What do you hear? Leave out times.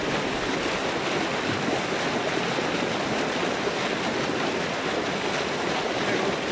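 Steady rushing of churning, splashing water, an even noise with no breaks.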